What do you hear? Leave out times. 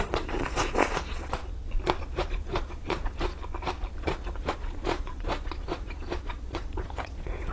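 Close-miked chewing and biting of spicy sauced bone-in chicken feet: wet mouth sounds and many small sharp clicks.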